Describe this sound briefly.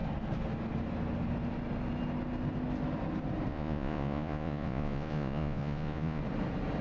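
Inside a Scania L113CRL single-decker bus on the move: the rear-mounted six-cylinder diesel running under way, with steady road noise.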